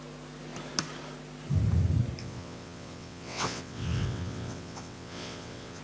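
Laptop keyboard typing: a few faint, scattered key clicks, the sharpest about half a second in, with two brief soft low sounds in between, over a steady low hum.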